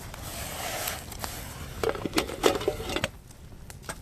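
Steady hiss of a campfire, then, about two seconds in, a metal camp pot clanking and scraping several times in quick succession as cedar sprigs in water are stirred in it with a stick.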